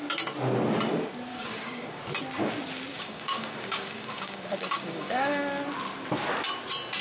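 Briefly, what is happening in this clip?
Shredded-potato pancakes sizzling in oil on a flat steel griddle, with a metal spatula scraping and clicking against the griddle as they are pressed and turned.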